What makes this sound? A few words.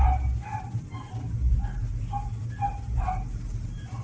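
dog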